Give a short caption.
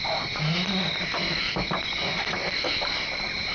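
Steady high-pitched night chorus of calling insects and frogs, with scattered sharp crackles and pops from a campfire.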